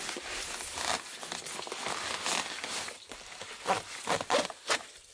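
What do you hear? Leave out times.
Camping gear being packed up by hand: a run of rustles, clicks and knocks with a few low thumps.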